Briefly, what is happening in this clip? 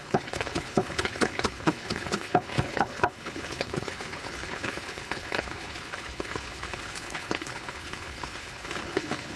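Knife chopping garlic on a wooden cutting board.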